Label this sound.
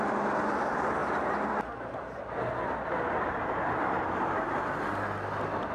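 crowd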